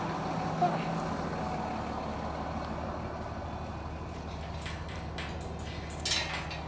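Massey Ferguson tractor's diesel engine running steadily at idle, with a few clunks and rattles near the end as someone climbs into the cab.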